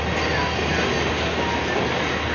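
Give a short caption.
Freight train tank cars rolling steadily past, their steel wheels running on the rails in an even, unbroken noise.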